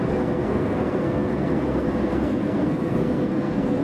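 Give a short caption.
Lisbon Metro train running, heard from inside the carriage: a steady, loud rumble of wheels and running gear.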